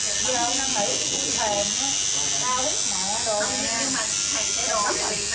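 Electric tattoo machine buzzing steadily as it works ink into skin, with women's voices talking over it.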